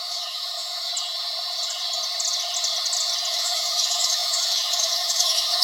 Corner of W. Perry and N. Marion Sts., Bluffton, IN, USA - Evening sounds, downtown Bluffton, IN
Evening sounds (barn swallows and cicadas), downtown Bluffton, IN. Recorded at an Arts in the Parks Soundscape workshop sponsored by the Indiana Arts Commission and the Indiana Department of Natural Resources.
Indiana, USA, 20 July 2019